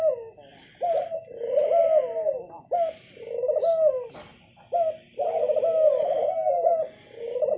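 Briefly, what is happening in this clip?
Caged pet doves cooing.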